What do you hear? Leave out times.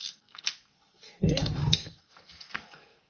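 Metal clicks, clanks and knocks from hand work on a bicycle's crank and chain as a new crank arm set is fitted.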